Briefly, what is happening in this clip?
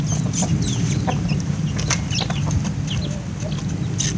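Chickens and chicks feeding close by: many short, high peeps scattered throughout and a few soft, lower clucks, over a steady low hum.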